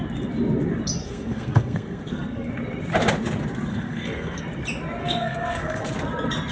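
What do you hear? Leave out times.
Pigeons cooing in a loft, with several sharp wing flaps or knocks breaking in at irregular moments.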